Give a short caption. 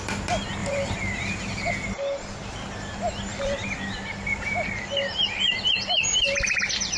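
Songbirds chirping and trilling in short repeated bursts.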